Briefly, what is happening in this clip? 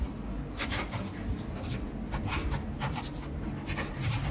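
Natural leather being rubbed and polished by hand: short bursts of scratchy rubbing strokes with pauses between them, over a low steady hum.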